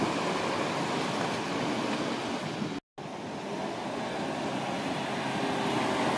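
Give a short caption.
Busy road traffic on a wet street: cars, vans and buses passing with a steady hiss of tyres on wet tarmac and engine noise.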